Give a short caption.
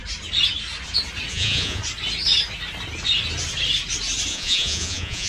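A flock of zebra finches calling with many short, high chirps that overlap continuously, with wings fluttering as the birds bathe in a shallow tray of water.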